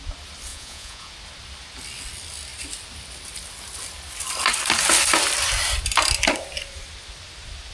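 Mountain bike rolling up a dirt path and braking to a stop: tyre noise on the dirt with several sharp clicks and knocks from the bike, loudest about four and a half seconds in, over a low wind rumble on the microphone.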